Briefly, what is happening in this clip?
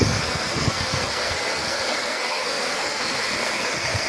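Steady rushing of a waterfall cascading down a rock face.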